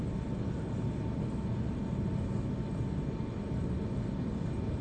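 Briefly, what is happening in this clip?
Steady room noise with a faint, even hiss and a thin steady tone, with no distinct strokes or clicks.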